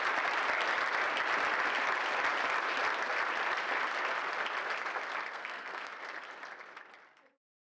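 A large audience applauding, a dense, steady clapping that fades out near the end and then stops.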